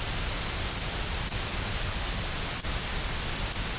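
Computer mouse clicks, about five short, sharp ones spaced irregularly a second or so apart, over a faint low room hum.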